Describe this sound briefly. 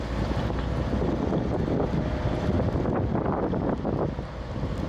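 A car driving along a wet asphalt country road, heard from inside the cabin: a steady low rumble of engine and tyres under an even road hiss.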